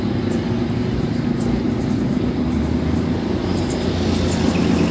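A motor vehicle's engine running with a steady low hum.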